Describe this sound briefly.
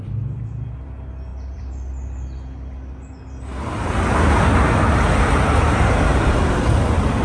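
Road traffic on a city street.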